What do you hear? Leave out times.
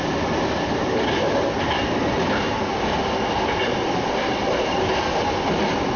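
Electric train of the Sanyo Electric Railway running at speed, heard from inside its front cab: a steady low rumble of wheels on rail and running gear.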